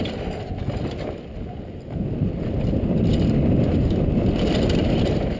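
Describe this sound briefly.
Downhill mountain bike ridden fast over a loose, rocky dirt trail: tyres crunching and skidding on gravel, with the bike rattling and knocking over rocks, heard from a helmet-mounted camera.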